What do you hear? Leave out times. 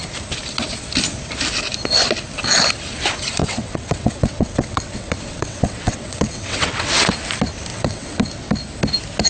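Short-handled hoe chopping into dry, hard dirt to dig a hole.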